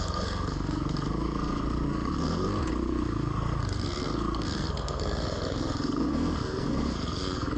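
Engine of a KTM 500 EXC, a single-cylinder four-stroke dirt bike, ridden down a rocky trail, its revs rising and falling again and again with the throttle.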